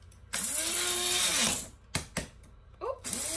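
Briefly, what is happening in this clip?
Electric blade coffee grinder grinding beans in short pulses.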